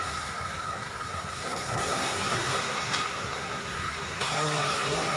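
Truck-mounted aerial lift's engine running steadily, a continuous hum with a steady high whine over it.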